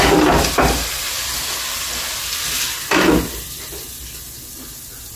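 Stainless steel rondeau pot clattering and scraping as its sizzling contents are tipped out, with several knocks in the first second and one loud clank about three seconds in. A faint sizzle fades away underneath.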